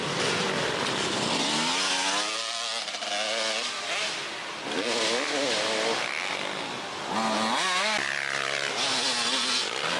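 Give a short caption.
KTM 250 two-stroke dirt bike's single-cylinder engine, revved hard and backed off again and again as it is ridden over the jumps, its pitch rising and falling with each pull.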